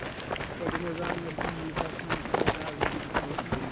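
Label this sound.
footsteps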